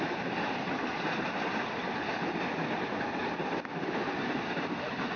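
KRL electric commuter train cars passing close by: a steady, loud rumble and rattle of wheels on the rails.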